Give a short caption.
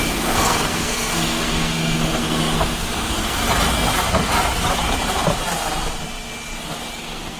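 Handheld percussive massage gun running, pressed against the neck and shoulder, giving a loud, heavy buzzing thud.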